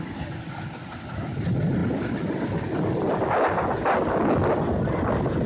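Motorboat under way at speed: a Yamaha 60 hp four-stroke outboard running steadily, with water rushing and splashing along the hull and wind buffeting the microphone.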